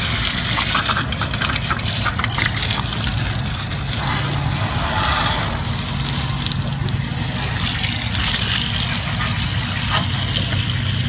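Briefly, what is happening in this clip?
Water from a garden hose running and trickling into the hollow metal pole of a basketball hoop.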